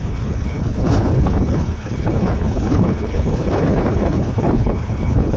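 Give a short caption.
Heavy mining machinery rumbling steadily.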